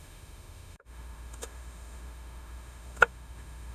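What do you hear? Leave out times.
Outdoor ambience.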